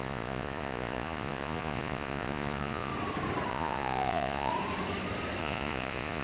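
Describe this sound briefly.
Emergency vehicle siren in slow wails.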